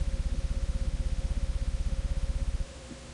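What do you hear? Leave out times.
Steady electrical hum on a blank stretch of videotape: a faint, thin, steady tone over a loud low buzz.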